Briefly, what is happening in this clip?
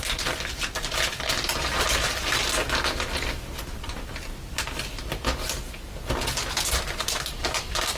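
Plastic lure packets and a clear zip-top storage bag crinkling in irregular bursts as they are handled and packed together.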